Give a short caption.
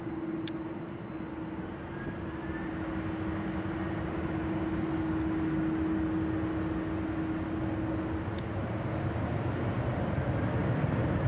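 Boeing 777-300ER's twin turbofans on final approach: a jet rumble that grows steadily louder as the airliner nears.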